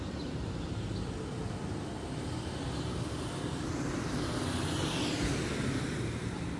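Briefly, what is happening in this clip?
Street traffic noise: a steady low rumble of road traffic.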